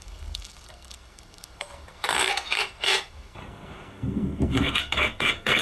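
A whisk scrapes creamed butter and sugar around a stainless steel bowl in three loud strokes about two seconds in. Then comes a quicker run of short rubbing and crinkling sounds as hands twist and peel the red seal off a bottle of vanilla extract.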